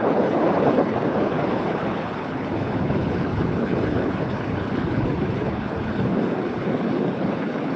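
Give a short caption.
Airliner jet engine noise: an American Eagle CRJ regional jet's rear-mounted GE CF34 turbofans running steadily on final approach and through touchdown.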